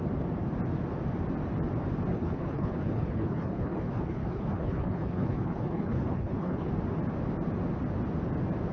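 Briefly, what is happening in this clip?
Boeing 777 passenger-cabin noise: a steady, unchanging rumble of engine and airflow noise.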